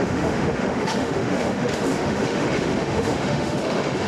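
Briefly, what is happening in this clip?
ER2T electric multiple unit running along the line.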